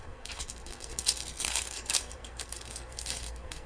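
Hands shuffling and sliding through a stack of Topps Chrome trading cards, a quick run of crisp rustling and crinkling strokes that starts about half a second in and dies away near the end.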